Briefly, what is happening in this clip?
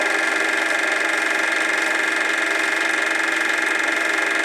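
Super 8 film projector running: a steady mechanical whir with a high, even hum that does not change through the scene cuts.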